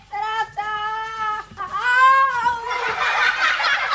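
A high voice crying a long drawn-out "Ááá" in several held pieces, the last one rising and falling. From about three seconds in, a group of children laughing and chattering.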